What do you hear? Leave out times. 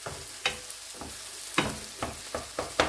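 Onions, green peppers and tomato paste sizzling in oil in a granite-coated frying pan while a wooden spoon stirs them, its scrapes and knocks against the pan heard as irregular sharp clicks over the steady hiss of the frying.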